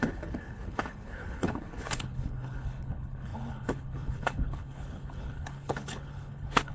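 Toy swords clacking against each other and against a round shield in a mock sword fight: about a dozen sharp knocks, spaced irregularly. A low steady hum runs through the middle.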